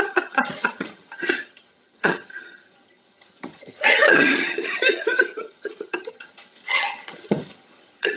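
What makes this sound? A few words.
laughter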